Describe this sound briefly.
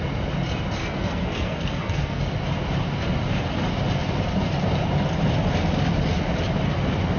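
Freight train passing.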